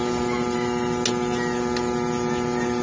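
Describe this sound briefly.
VGL VG-639MG portable AM/FM radio switched on with a click at its volume knob, its speaker giving a steady buzz instead of any station sound: the no-sound, buzzing fault it is being repaired for.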